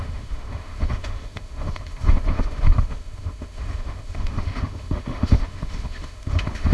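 Mountain bike rattling and thudding over a rough, rutted dirt trail, with irregular knocks over a steady low wind rumble on the microphone. The hardest knocks come about two and a half seconds in.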